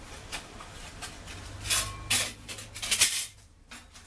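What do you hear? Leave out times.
Thin sheet steel being handled and cut with tin snips.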